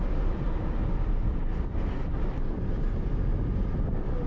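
Steady wind rush and road noise inside a moving car.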